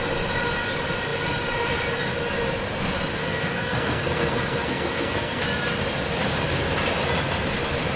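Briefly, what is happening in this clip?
Freight train of loaded steel coil cars rolling past at close range, its wheels clacking over the rail joints, with a thin steady squeal running over the rumble.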